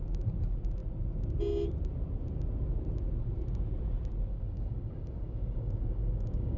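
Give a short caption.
Car travelling on the road, heard from inside the cabin: a steady low rumble of engine and tyres.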